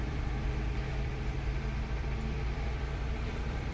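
Bus engine running with a steady low hum and road noise, heard from inside the cabin while the bus drives.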